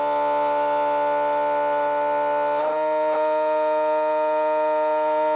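A battery-driven electric motor spinning a home-built Gerard Morin-style generator, giving a steady high whine made of several tones. About three seconds in, with a brief click, the whine drops slightly and changes as a second bulb's load comes on.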